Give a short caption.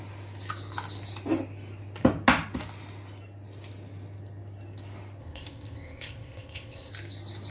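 Eggs being cracked open over a bowl.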